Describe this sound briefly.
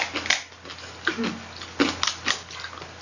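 Close-miked eating of crispy roast pig (lechon): chewing and crunching of crackly skin and meat, heard as irregular short crackles and smacks.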